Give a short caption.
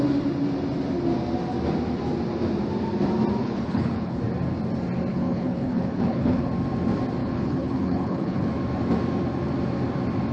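Tatra T3 tram running, heard inside the passenger car: a steady hum and whine from the traction motors and gears over the rumble and rattle of the car on the rails.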